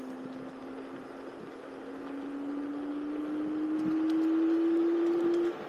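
Electric scooter motor whining over wind and tyre noise. The whine rises slowly in pitch and grows louder as the scooter speeds up, then drops off suddenly near the end as the throttle eases.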